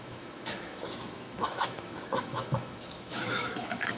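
Dry-erase marker squeaking and scratching in short strokes as letters are written on a panel coated with dry erase paint.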